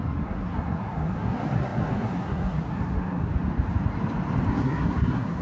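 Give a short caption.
Wind buffeting the microphone over a steady hum of road traffic.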